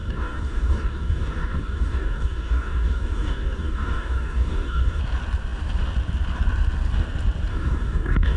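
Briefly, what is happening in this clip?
Inline skate wheels rolling on asphalt at speed, a steady rumble with wind buffeting the microphone.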